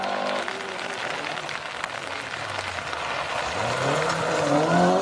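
Rally car engine under hard acceleration on a gravel stage, its note climbing steadily in pitch and getting louder over the last couple of seconds as the car comes close. A steady hiss lies underneath throughout.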